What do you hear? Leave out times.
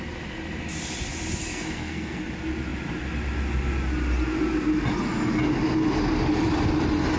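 Class 158 diesel multiple unit approaching and running past over a level crossing.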